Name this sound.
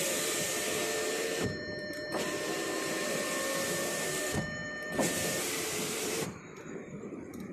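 power window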